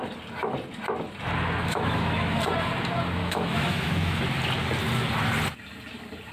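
Three sharp knocks in the kitchen, then a loud steady rushing sound with a low hum underneath, lasting about four seconds and cutting off abruptly; another knock near the end.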